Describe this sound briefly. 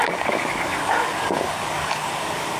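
Gloved hands rummaging through compost in a plastic pot, pulling out potatoes, with a few sharp knocks as potatoes are dropped into a plastic seed tray. Breeze hisses on the microphone throughout.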